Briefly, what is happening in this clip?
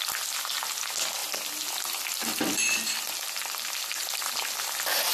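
Tempering spices (mustard seeds, dals, garlic, green chillies, curry leaves and dry red chillies) sizzling and crackling in hot oil in a kadai.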